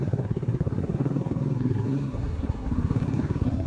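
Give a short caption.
Royal Enfield Bullet motorcycle engine running steadily on the move, its note changing a couple of times.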